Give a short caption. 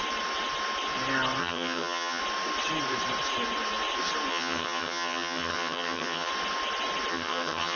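Steady hiss with a constant thin high whine: the recording's own noise floor.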